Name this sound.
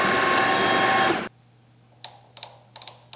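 metal lathe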